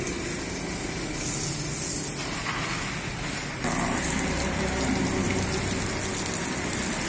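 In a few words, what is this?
garden hose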